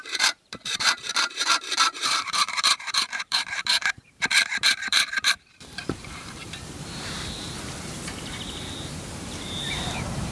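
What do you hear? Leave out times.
Jeweler's saw cutting through thin sheet metal held on a wooden board.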